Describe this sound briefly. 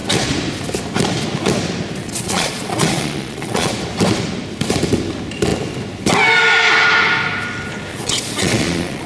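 A Shotokan karate team performing a kata: a string of sharp snaps and thuds from gi sleeves cracking on punches and bare feet stamping on the mats.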